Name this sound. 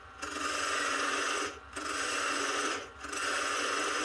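wood lathe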